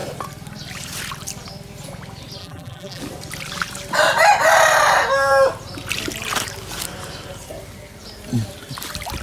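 A rooster crows once, a call of about a second and a half starting about four seconds in and dropping in pitch at its end. Faint water sounds from a hand net dipped in a pond carry on beneath it.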